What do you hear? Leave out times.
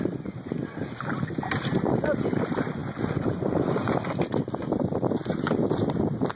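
Wind noise on the microphone over the splash and dip of oars as a small inflatable pontoon boat is rowed across shallow water.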